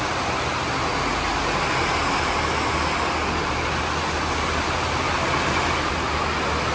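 Heavy equipment engines running with a steady low rumble and mechanical noise as the machines are loaded onto a ship.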